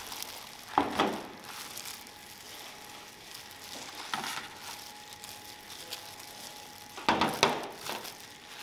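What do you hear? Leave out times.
Handling noise: thin plastic food-service gloves crinkling and plates of food being moved and set down on a stainless-steel counter.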